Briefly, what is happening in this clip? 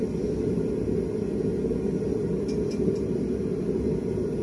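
Forge running with a steady low roar.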